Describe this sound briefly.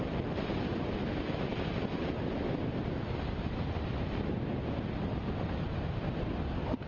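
Steady rush of airflow over the glider-mounted camera's microphone as a hang glider flies fast and low in a wind.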